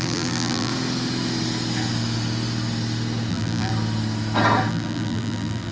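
Diesel engine of a 4x4 borewell-drilling-rig truck running steadily as it drives over rough ground, growing fainter as it moves away. A short, loud burst of noise cuts in about four and a half seconds in.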